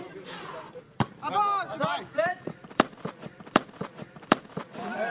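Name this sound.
football kick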